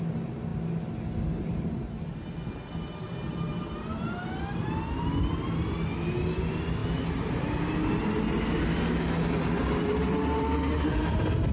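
SL X60 (Alstom Coradia Nordic) electric commuter train pulling away: a short knock as the doors shut just at the start, then the traction motor whine climbs steadily in pitch as it accelerates, several tones rising together over the wheel rumble. A loud low rumble swells briefly near the end.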